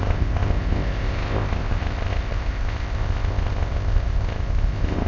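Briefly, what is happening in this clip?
New Holland T5050 tractor's four-cylinder diesel engine running steadily while driving, heard close to its exhaust stack.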